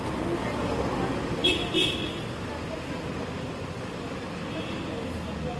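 Road traffic noise with a white Toyota SUV pulling out of its parking space. Two short high-pitched beeps sound close together about one and a half seconds in.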